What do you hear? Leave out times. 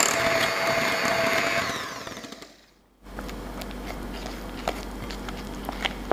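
Electric hand mixer running at medium speed.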